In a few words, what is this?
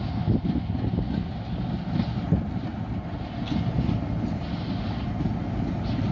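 train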